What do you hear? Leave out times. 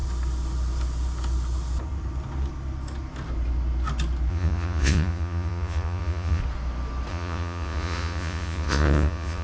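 Small metallic clicks and rattles of copper electrical wires and wire strippers being handled, over a steady low rumble.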